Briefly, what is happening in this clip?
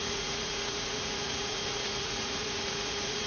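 Steady hiss with a faint constant electrical hum and whine: the background noise of a light aircraft's intercom audio feed in cruise, with nobody transmitting or talking.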